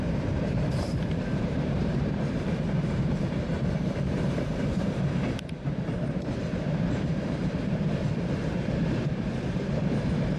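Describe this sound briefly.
Heavy freight train of open gondola wagons rolling past in a steady, loud rumble, with wheels clattering over the rail joints and a few short high metallic squeaks.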